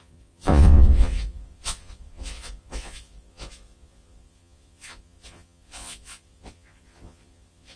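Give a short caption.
Scattered knocks, clicks and rustling from gear being handled and shifted in a car's boot while an air mattress is fitted.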